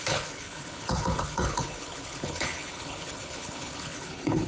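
Thick brinjal curry gravy bubbling in a wok, with a metal spoon knocking and scraping against the pan now and then.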